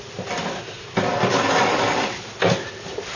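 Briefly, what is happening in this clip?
Rubbing and rustling from a foam brush working wet epoxy into fiberglass cloth, with a few light knocks.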